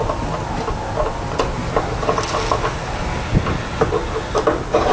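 Hand screwdriver driving the screws of a round metal junction-box cover: a run of small, uneven metal clicks and taps, busiest near the end, over a steady low background rumble.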